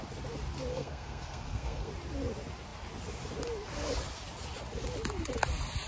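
A dove or pigeon cooing: a slow, repeated series of soft, low hooting notes. Near the end there are a few light knocks and a dull thump.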